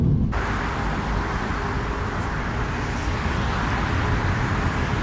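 Road traffic hiss as cars and a green HEV suburban train pass alongside a road. It is set between the low rumble of riding inside the train, which cuts off about half a second in and comes back near the end.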